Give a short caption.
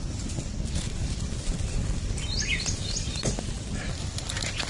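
Birds chirping in repeated quick series of short high calls over low outdoor background noise. A small wood fire adds scattered sharp clicks and crackles.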